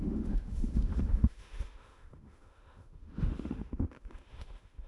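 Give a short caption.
Irregular low bumping and rustling close to the microphone as the body-worn action camera is jostled, in two rough stretches.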